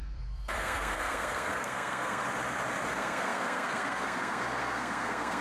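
A deep rumble from the logo intro stops abruptly under a second in. It gives way to a steady hiss of street traffic on a wet road.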